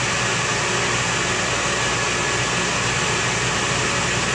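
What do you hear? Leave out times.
Dehumidifier running, its fan blowing a steady rush of air into an inflated plastic drying bag, with a faint steady hum under the hiss.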